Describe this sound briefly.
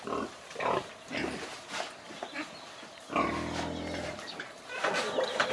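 Domestic pigs grunting in short, scattered calls.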